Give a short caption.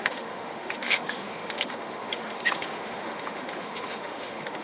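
Plastic forks clicking and scraping against takeout food containers, with chewing, over a steady background hum.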